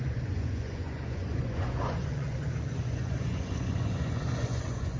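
Pickup truck engines running steadily under load, a low even drone, as one truck tows a stuck Ram 1500 pickup up out of the mud on a tow strap.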